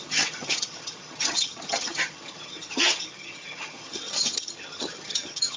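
A black cat and a shaggy pet play-fighting on a bed: irregular scuffling with light metallic clinks, and one louder sound about three seconds in.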